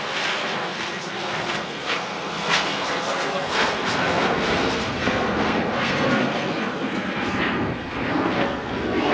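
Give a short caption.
F-16 fighter jet's single turbofan engine roaring during a pass.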